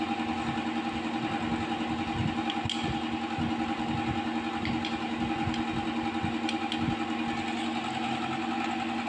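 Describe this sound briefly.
Steady drone of machinery running, unchanging throughout.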